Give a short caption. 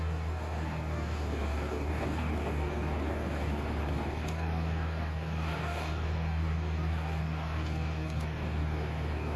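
Track loader's diesel engine running steadily.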